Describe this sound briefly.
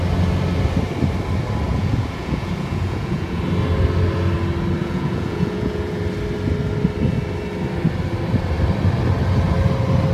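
Diesel machinery engines running steadily under load.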